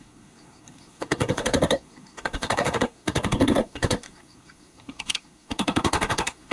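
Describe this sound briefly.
Soft handling and rubbing.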